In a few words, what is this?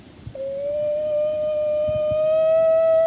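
humming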